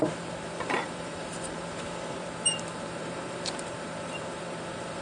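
A few small handling clicks, then a single sharp snip a little after five seconds in as diagonal cutters clip a wire end on the circuit board, over a steady low hum.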